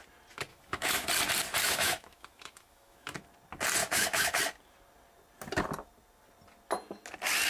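Cordless impact driver hammering in several short bursts, each a second or less, as it runs bolts into the fitting block of a car A/C compressor.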